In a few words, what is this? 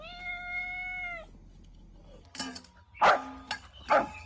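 kitten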